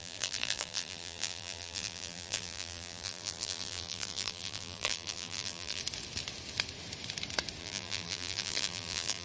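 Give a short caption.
Rice frying in a pan on a canister gas stove: a steady sizzle full of small, irregular crackles and pops.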